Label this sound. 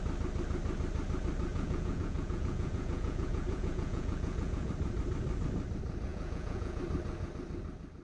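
boat engine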